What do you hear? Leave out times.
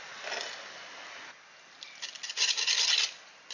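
Plastic food package crinkling and tearing as it is handled and pulled open, in several bursts.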